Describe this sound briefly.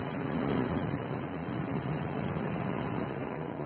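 An automatic car wash's water jets and brushes washing over the car, heard from inside the cabin as a steady rushing noise.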